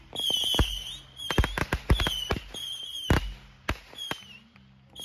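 Consumer fireworks going off in quick succession: many sharp bangs and pops, mixed with repeated short, high whistles.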